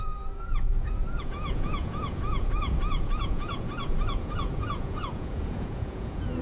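Gulls calling over the wind and the churning wash of a ferry's wake: a rapid run of repeated cries that bend downward, about three a second, stopping a little past halfway. Near the end a steady low droning tone of several pitches comes in.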